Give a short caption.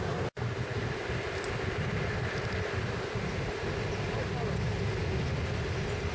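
Steady outdoor rumble and hiss.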